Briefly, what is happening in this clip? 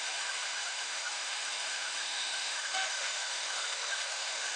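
Milling machine spindle running a twist drill through a metal back plate, a steady machine sound with a hissing cutting noise.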